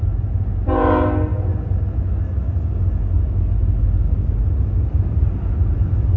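Freight train locomotive air horn giving one short blast about a second in, over the steady low rumble of the approaching train.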